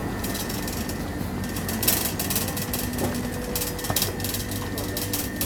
Ruppichteroth, inside super market
recorded june 25th, 2008, around 10 p. m.
project: "hasenbrot - a private sound diary"
Ruppichteroth, Germany